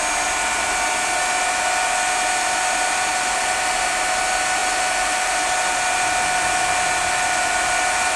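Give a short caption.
Electric drill with a mixing paddle stirring whitewash in a bucket.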